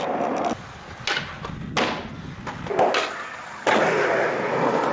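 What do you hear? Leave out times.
Skateboard wheels rolling on concrete, with sharp clacks of the board popping and landing now and then.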